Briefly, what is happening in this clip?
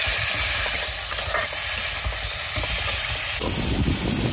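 Chopped tomatoes and masala frying in a metal kadai with a steady sizzle, while a spatula stirs and scrapes against the pan with an occasional sharp knock.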